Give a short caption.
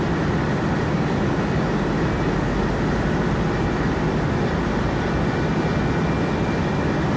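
Steady, loud engine drone of a tug boat heard on its deck, mixed with the rush of water and wind along the tanker's hull, unchanging throughout.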